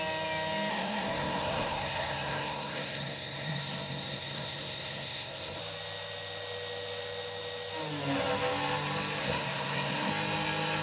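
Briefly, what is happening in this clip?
CNC router milling aluminium.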